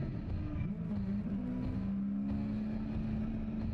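Rage Motorsport off-road buggy's engine heard from the open cockpit while lapping a race track. The engine note falls at the start, wavers for about a second, then climbs and holds a steady pitch for the rest.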